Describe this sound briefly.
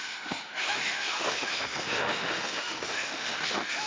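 Several 1/8-scale nitro RC buggies' small glow engines buzzing at a high pitch, each rising and falling again and again as the cars rev and back off through the corners.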